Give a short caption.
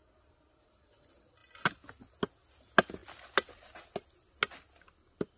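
Chopping.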